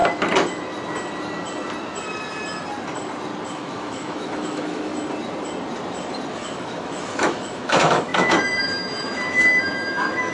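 Diesel railcar rolling slowly over jointed track, with two bursts of sharp clanks as the wheels cross points, one near the start and one about seven and a half seconds in. High wheel and brake squeal follows each burst as the railcar slows into a station.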